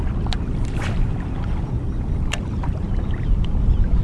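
Water lapping and slapping against a Hobie Outback kayak's hull on choppy water, over a steady low wind rumble. Two sharp clicks about half a second and two and a half seconds in.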